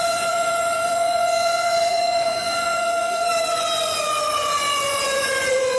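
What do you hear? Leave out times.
A siren wail.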